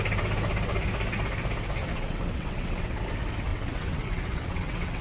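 2002 Daihatsu Taft Hiline pickup's engine idling steadily, running smooth.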